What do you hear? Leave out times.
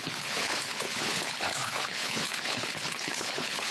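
Steady rain falling, mixed with a wood campfire crackling and popping in sharp snaps.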